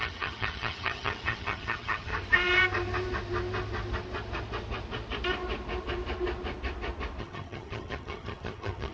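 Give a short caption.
Ivatt Class 2MT 2-6-2T steam tank locomotive approaching under steam, its exhaust beating in a rapid, even rhythm that grows louder as it nears.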